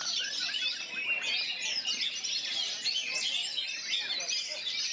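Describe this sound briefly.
Several Oriental magpie-robins singing at once: a dense, continuous chorus of quick, varied, high-pitched whistles and chirps.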